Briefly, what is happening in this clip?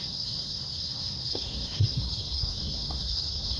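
Steady chorus of insects, one continuous high-pitched trill.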